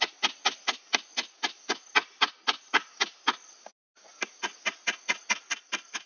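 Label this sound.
hammer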